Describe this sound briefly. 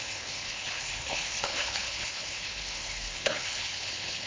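A metal spoon stirring pieces of pickled cauliflower in a glass bowl, with scattered sharp clinks of the spoon against the glass.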